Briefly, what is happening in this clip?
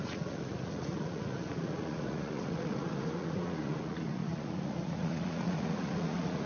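Steady low rumble of motor traffic.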